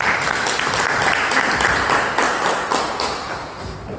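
Audience applauding at the end of a talk: a steady patter of many hands clapping that thins out and fades away in the last second.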